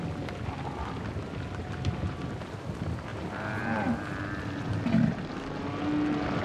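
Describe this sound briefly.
A herd of white zebu cattle mooing.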